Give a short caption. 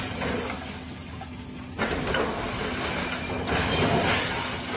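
Hidromek excavator demolishing a small stone-walled hut: repeated loud bursts of crashing, grinding and screeching as stone, timber and corrugated sheet-metal roofing are torn down, over the machine's steady engine hum.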